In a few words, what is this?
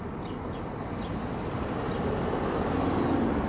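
traffic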